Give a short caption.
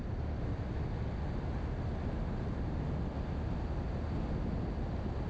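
Car driving on a road: steady engine and road noise.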